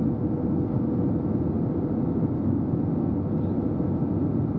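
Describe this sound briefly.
Steady cabin roar inside an Airbus A320-271N during descent, from its Pratt & Whitney PW1100G geared turbofan engines and the airflow over the fuselage.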